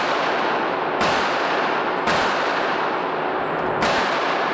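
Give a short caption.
Gunshots from other lanes of an indoor range.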